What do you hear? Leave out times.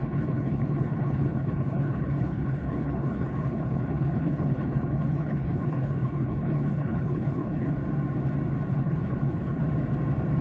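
Steady cabin drone inside a Boeing 737-800 in cruise: the hum of its CFM56-7B turbofan engines and the rush of air over the fuselage, deep and unchanging, with a few faint steady tones.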